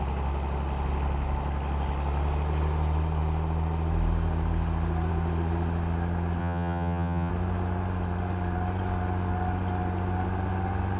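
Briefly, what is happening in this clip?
Fendt Farmer 311 LSA Turbomatik tractor's diesel engine running steadily under load while pulling a heavy cultivator through a field.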